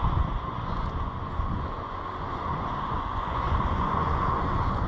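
Wind buffeting the microphone in a steady, gusty rumble, over small waves washing up a sandy beach.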